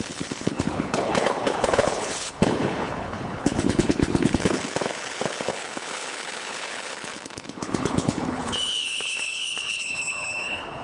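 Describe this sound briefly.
Fireworks display of category 2 and 3 consumer fireworks: repeated bangs and crackling.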